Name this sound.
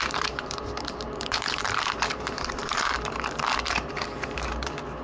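wrapper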